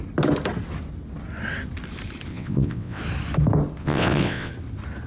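Handling of an upright vacuum's power cord and plug as the cord is unwound: a few sharp knocks and clicks, the clearest about half a second in and a cluster around three and a half to four and a half seconds in.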